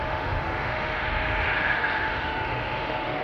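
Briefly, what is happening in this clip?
Parked military helicopter with its turbine engines running on the ground: a steady whine under a rough low rumble, swelling and easing a few times.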